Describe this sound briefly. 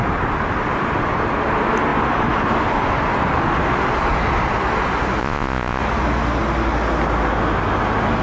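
Road traffic: cars passing one after another, a steady rush of tyre and engine noise.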